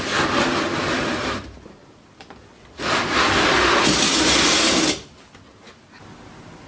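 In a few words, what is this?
water pouring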